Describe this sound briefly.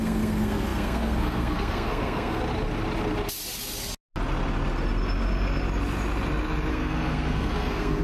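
Diesel buses moving off and passing close by, their engines rising and falling in pitch.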